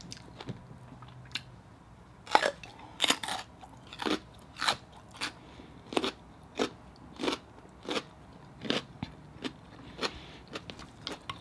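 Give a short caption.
Close-miked chewing and mouth sounds of a person eating.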